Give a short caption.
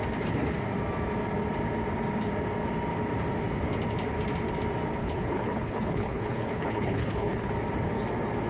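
Interior of a moving city bus: steady engine and road noise with a high whine holding steady.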